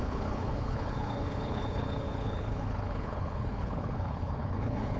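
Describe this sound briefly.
BMW G310 GS single-cylinder engine running under a steady rush of riding wind on the microphone.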